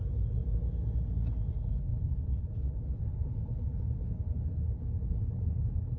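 Steady low rumble of a car in motion heard from inside the cabin: engine and road noise.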